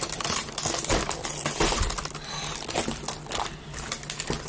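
Cardboard box and plastic blister packaging being torn and pulled apart by hand: irregular crackling, ripping and crinkling.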